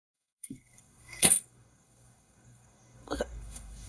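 Coins taken from a change cup and set down on a dollar bill on a table: a faint tap, then one sharp, ringing clink about one and a half seconds in. A short vocal sound follows near the end.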